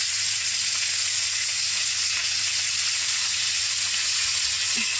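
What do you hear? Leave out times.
Lamb chops sizzling steadily in a very hot cast-iron skillet.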